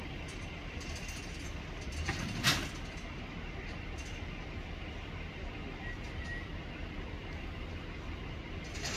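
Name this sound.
diesel engine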